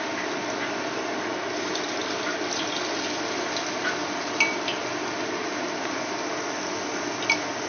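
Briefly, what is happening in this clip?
Marinated paneer cubes shallow-frying in hot oil in a kadhai: a steady sizzle with scattered sharp pops and clicks.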